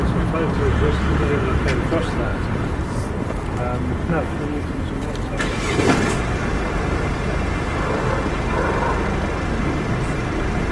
Soundscapes > Urban
Recording number 2 of Lichfield city centre using my new Roland CS-10EMs.
people, field-recording, soundscape, ambience, public, city-centre, lichfield